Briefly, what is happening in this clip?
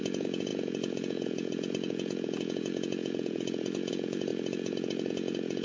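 Husqvarna 61 two-stroke chainsaw running hard in wood.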